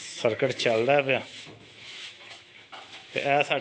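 A man speaking in two short stretches, near the start and again near the end, with quieter background noise between.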